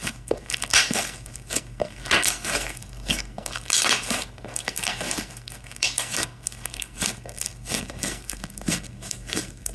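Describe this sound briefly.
Metallic blue slime with beads mixed in, kneaded, squeezed and pulled apart by hand: a run of irregular sticky crackles and pops.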